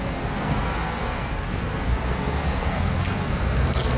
bookseller, street, munich, yellowpress, coins